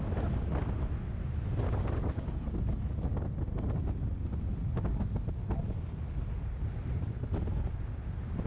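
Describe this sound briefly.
Heavy wind buffeting a bicycle-mounted camera's microphone during a high-speed downhill ride: a steady low rumble that swells and flutters in gusts.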